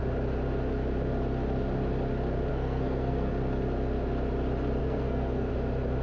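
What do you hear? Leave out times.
Tracker Off Road 700 ATV engine running at a steady speed while riding a dirt trail, a constant engine drone with little change in pitch.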